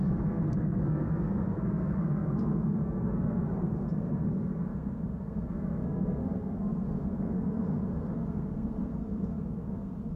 Un aereo in partenza dalla Malpensa sorvola il villaggio a 17 Km di distanza.